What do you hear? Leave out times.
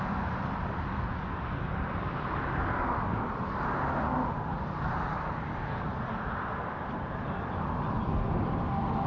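Road traffic passing steadily: a continuous rush of tyres and engines that swells and eases as vehicles go by, over a low rumble.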